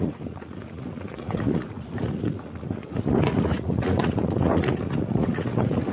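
Mountain bike rolling fast down a dry dirt trail: tyres rumbling over dirt and stones, with rattling knocks from the bike and wind buffeting the microphone. It gets louder about three seconds in as the descent speeds up.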